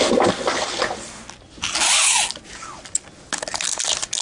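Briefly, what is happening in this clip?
Trading-card pack wrappers being torn open and crinkled, with cards handled, in irregular bursts of crackling separated by short pauses.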